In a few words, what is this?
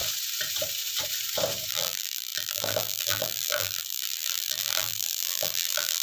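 stir-frying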